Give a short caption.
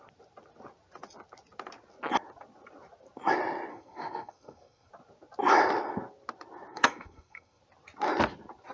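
Hands and a wrench working a new AC compressor belt onto its pulley: scattered clicks and scrapes of metal tools and rubber belt on the pulleys. Several loud breathy bursts stand out above them, likely strained breaths and grunts from the effort.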